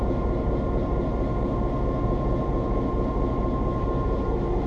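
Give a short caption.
EMD GP7 locomotive's 16-cylinder 567 diesel idling steadily with a deep, even rumble. It is heard first from inside the cab.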